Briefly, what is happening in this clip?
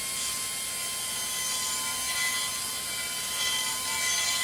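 High-speed die grinder whining steadily while a small sanding bit grinds round the inside of a control arm's ball joint bore, taking off powder coat to widen the hole for a larger ball joint.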